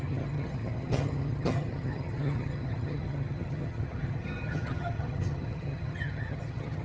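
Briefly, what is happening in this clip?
CAF Urbos 3 tram passing close by at low speed.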